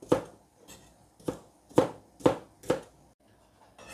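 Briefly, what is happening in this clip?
A broad kitchen knife chopping asparagus stalks on a cutting board, each stroke a sharp knock on the board.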